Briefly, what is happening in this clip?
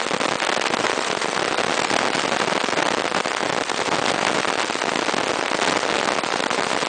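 A honeybee swarm crawling en masse over a cloth sheet up into a hive: a dense, steady crackling rustle of thousands of bees, with their buzzing.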